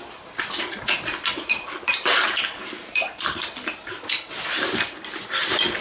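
Wooden chopsticks clicking and scraping against a ceramic bowl in quick, irregular strokes while noodles are slurped and eaten straight from the bowl.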